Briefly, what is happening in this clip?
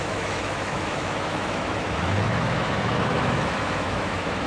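Steady wind rushing past the microphone.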